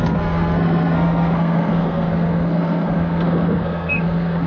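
A steady low engine hum, one unchanging tone, over an even wash of wind and water noise.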